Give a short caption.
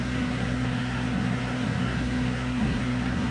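Briggs & Stratton Elite 8000 portable generator's engine running at a steady, even speed, a loud constant drone.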